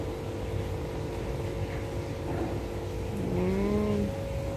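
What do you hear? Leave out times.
A steady hum holding a constant pitch over a low rumble.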